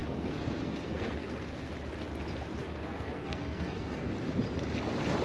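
Steady rush of wind and seawater washing against jetty rocks.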